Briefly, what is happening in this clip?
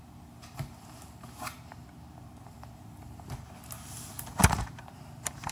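Handling noise from a cardboard toy box held in the hands: scattered knocks and rubs.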